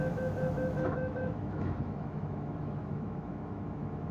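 MTR M-Train door-closing warning: a rapid, steady beeping that stops about one and a half seconds in as the doors shut with a knock. After that the carriage's steady low rumble carries on.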